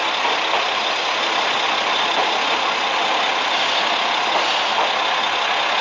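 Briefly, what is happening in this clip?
Diesel railcar running along the track, heard from inside the driver's cab.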